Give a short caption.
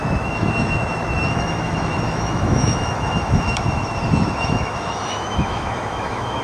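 Electric ducted fan of a HABU 32 RC jet (Tamjets TJ80SE fan driven by a Neu 1509 motor) whining high overhead in flight.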